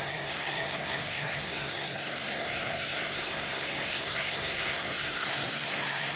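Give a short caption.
Band sawmill running, its blade cutting lengthwise through a log with a steady mechanical drone.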